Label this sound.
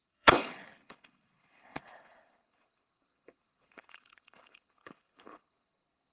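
revolver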